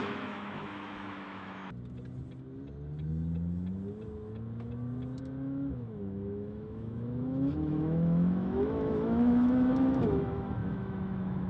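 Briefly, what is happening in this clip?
McLaren 570GT's twin-turbo V8 through Fabspeed sport catalytic converters and a Supersport X-pipe exhaust.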